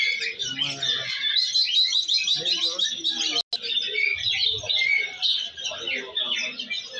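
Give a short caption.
A crowd of small caged birds chirping together: many short, high, overlapping chirps with no pause.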